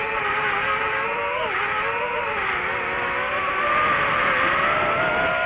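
DJI FPV quadcopter's motors and propellers heard from the drone itself: a steady buzzing whine made of several stacked tones. Its pitch dips briefly about a second in, then climbs and gets a little louder in the second half.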